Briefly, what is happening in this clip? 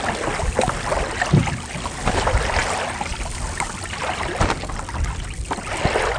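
Water lapping and trickling along the hull of a small wooden sailing dinghy moving slowly under sail, with a few faint knocks.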